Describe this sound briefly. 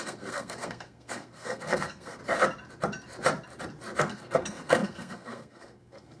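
Shop-made wooden skewed rabbet plane cutting a cross-grain rabbet in maple.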